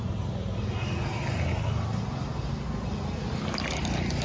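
Steady low engine running sound, with a few sharp clicks about four seconds in.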